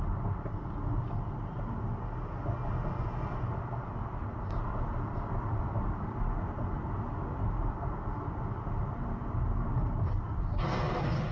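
Steady low rumble of road and engine noise inside a moving car. About ten and a half seconds in, a louder rushing noise joins for a little over a second, and the sound then cuts off abruptly.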